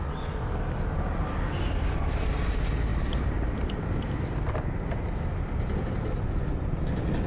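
Steady low rumble of passing road traffic, with a few light clicks about halfway through.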